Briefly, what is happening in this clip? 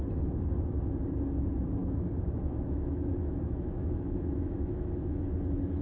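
Road and engine noise inside a car cruising at highway speed: a steady low rumble with a steady hum.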